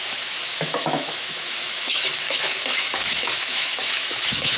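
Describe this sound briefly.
Onion and spice sofrito sizzling in oil in a nonstick wok while a spoon stirs it, with frequent short clicks and scrapes of the spoon against the pan. The spices are toasting in the oil.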